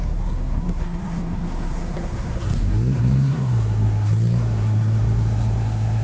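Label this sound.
truck engine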